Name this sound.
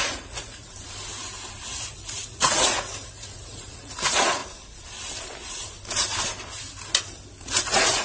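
sand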